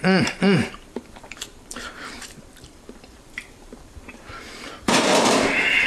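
A man's short appreciative 'mmm' hums while tasting sauce: several quick hums, each falling in pitch. About four and a half seconds in comes a sudden loud clatter, the loudest sound here, trailing off into a noisy rattle.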